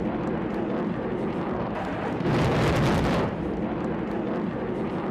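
MK-82 bomb blasts on a target range, heard as a loud rumbling boom about two seconds in over continuous rumbling noise.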